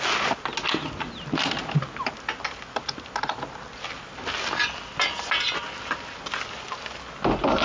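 Scattered light clicks and knocks as the coop's hinged end panel is handled. About seven seconds in, a long-handled tool scrapes across the corrugated vinyl roofing that forms the coop floor, the way bedding will be pushed out to clean it.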